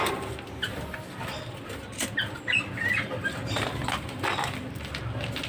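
Small caged songbirds giving short, high squeaky chirps now and then, over scattered sharp clicks and handling noise.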